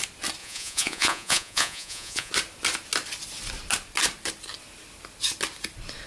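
Tarot cards being shuffled and handled: a quiet, irregular run of short card flicks and snaps, a few a second.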